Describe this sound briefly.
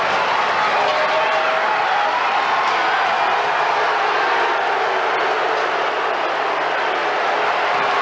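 Ice hockey arena crowd: a steady, loud din of cheering and applause.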